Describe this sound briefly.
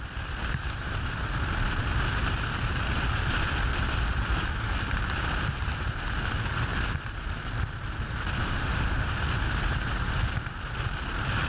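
Wind buffeting the microphone of a GoPro held on a pole out of a moving car's window, loud and steady, with road rumble underneath.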